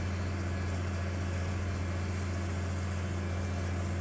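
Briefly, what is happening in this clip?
Farmall 656 tractor engine running at a steady, unchanging speed, a deep even drone.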